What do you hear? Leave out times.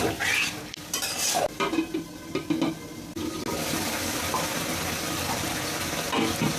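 Bone-in chicken pieces sizzling in hot oil in a metal kadai while a metal spatula stirs them, with frequent scrapes and clinks against the pan.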